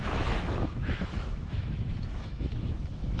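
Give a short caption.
Wind buffeting the camera microphone at skiing speed.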